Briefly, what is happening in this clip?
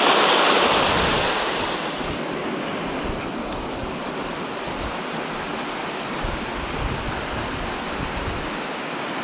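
River water rushing over a shallow stony riffle, a steady hiss, with low thumps of wind on the microphone.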